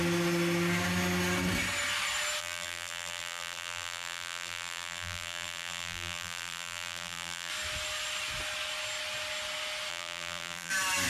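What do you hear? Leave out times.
Angle grinder running steadily with a high whine and hiss.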